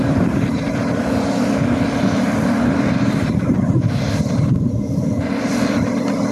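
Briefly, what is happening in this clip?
Case International Axial-Flow 1660 combine harvester running steadily under load, its engine and threshing machinery giving an even, continuous drone as it unloads barley.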